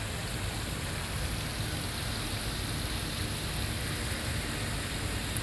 Lane, Mínshēng Rd, Danshui District - Air-conditioned pool
New Taipei City, Taiwan, 8 November 2012, 11:31